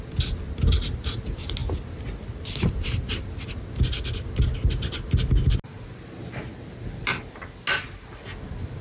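Wooden pencil writing on brown kraft paper: short, soft scratchy strokes of the graphite as numbers are written. After a cut, two light taps near the end as pencils are handled on the table.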